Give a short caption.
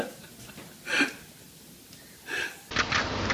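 Short breathy vocal sounds, like stifled laughing or gasping, come in about eight quick bursts at uneven intervals.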